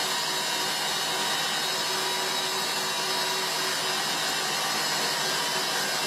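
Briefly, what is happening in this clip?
Electric stand mixer running steadily at high speed, its wire whisk beating egg whites into meringue.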